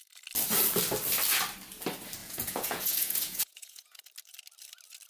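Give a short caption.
Packing tape being ripped off a cardboard box and the cardboard being pulled open and handled. There are three bursts of tearing, scraping noise with near-silent gaps between them.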